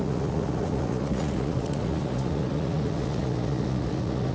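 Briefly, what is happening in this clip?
Cummins ISC inline-six diesel engine of a 2002 Blue Bird transit bus idling, heard from inside the cabin.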